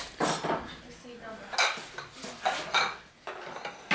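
Tableware clattering: grey ceramic plates being handled and set down and a ladle in a stainless steel soup pot, giving several sharp clinks and knocks.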